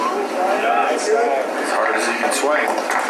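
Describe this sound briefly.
Golf tournament gallery at a tee. A steady outdoor crowd hum runs underneath.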